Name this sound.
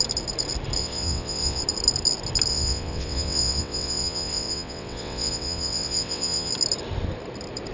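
fishing reel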